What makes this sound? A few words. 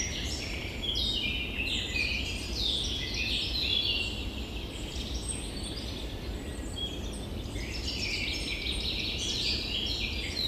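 birds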